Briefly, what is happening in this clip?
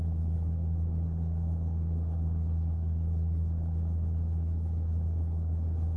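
Jet airliner cabin noise during the climb.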